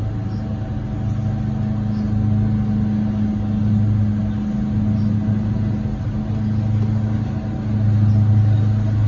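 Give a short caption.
Steady low hum of a running motor, with a few faint clicks above it.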